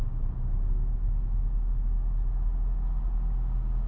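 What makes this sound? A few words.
car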